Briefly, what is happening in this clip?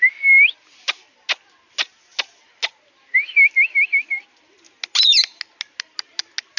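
Alexandrine parakeet calling: a few loud, harsh squawks, with rising whistled notes and quick runs of four or five chirps between them.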